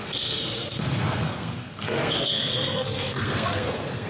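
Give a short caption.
Live sound of an indoor basketball game: a basketball bouncing on the hardwood gym floor, short high sneaker squeaks and indistinct players' voices echoing in the hall.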